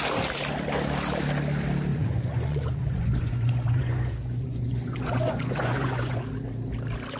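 A steady low engine hum whose pitch steps up slightly about one and a half seconds in, over wind and the wash of the sea.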